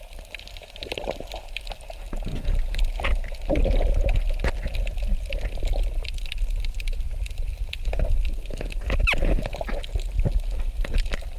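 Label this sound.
underwater bubbles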